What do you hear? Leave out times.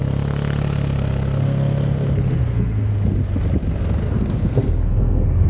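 Zontes 350E scooter's single-cylinder engine idling with an even, rapid pulse.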